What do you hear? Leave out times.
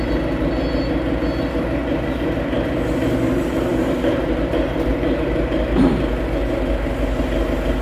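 Forklift engine running steadily.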